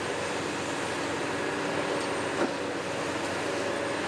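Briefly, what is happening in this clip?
Heavy demolition excavator, a Hitachi 470, with its diesel engine running steadily and hydraulics working.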